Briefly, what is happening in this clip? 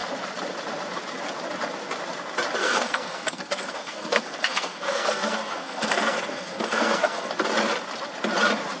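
Portable concrete mixer running with its drum tipped to pour, gravel-laden wet concrete clattering and rattling in the turning drum.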